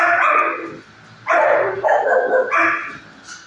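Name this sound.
dog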